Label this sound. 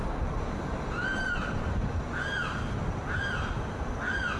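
limpkin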